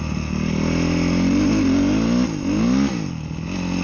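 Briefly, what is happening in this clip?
Enduro dirt bike engine ridden through deep snow.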